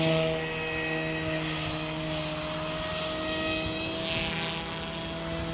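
SAB Goblin Fireball electric RC helicopter in flight, its rotor and motor giving a steady hum of several tones. A sweeping whoosh comes as it passes nearest, at the start and again about three and a half seconds in.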